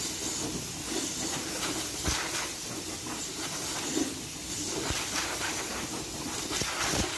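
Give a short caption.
Compressed air blown from an air hose over a car's engine bay to clean it: a loud hiss that swells and fades in uneven surges.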